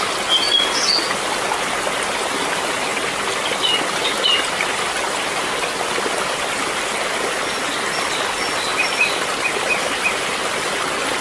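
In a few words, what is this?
canary chick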